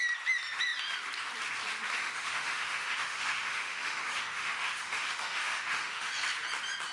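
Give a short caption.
Audience applauding steadily.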